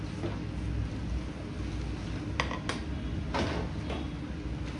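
A few light clicks and knocks as a pedestal fan's white stand pole is handled and set down on a hard tiled floor, two sharp clicks close together a little past halfway and a softer knock just after, over a steady low room hum.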